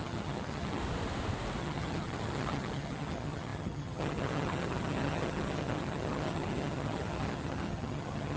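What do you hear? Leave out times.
Steady rush of water from the Iguazu Falls cataracts, with wind buffeting the microphone.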